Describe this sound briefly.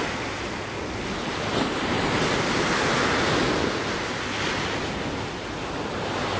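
Ocean surf: a steady rush of waves that swells and eases in slow surges.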